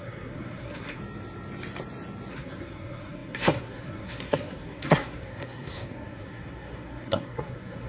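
Kitchen knife slicing a block of fatty tuna belly (otoro) on a cutting board, with a handful of sharp clicks and knocks of blade and fish against the board from about three and a half seconds in, the two loudest about a second and a half apart. A steady low hum runs underneath.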